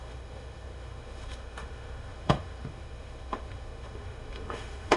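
A few light clicks and taps from an airsoft AEG gearbox shell as its upper half is seated onto the lower half by hand; the two loudest clicks come about two and a half seconds and five seconds in.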